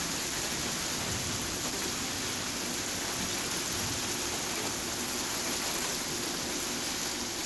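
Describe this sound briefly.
Steady rain falling, an even hiss with no single loud event.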